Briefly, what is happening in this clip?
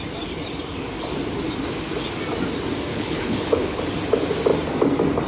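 Electric locomotive hauling a passenger train along the station platform, its rumble building as the locomotive comes level.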